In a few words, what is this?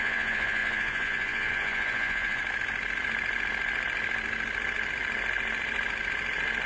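mechanical whirr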